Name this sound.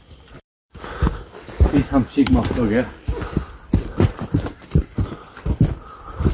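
footsteps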